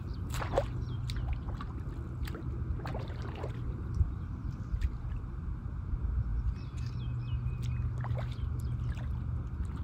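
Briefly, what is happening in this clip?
A low, steady rumble of wind on the microphone, with scattered faint splashes and clicks as a person wades and reaches into shallow creek water.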